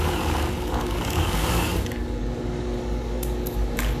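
Siruba industrial sewing machine stitching elastic onto swimsuit fabric in a run of about two seconds, then stopping, with its motor humming steadily throughout. A few short clicks follow near the end.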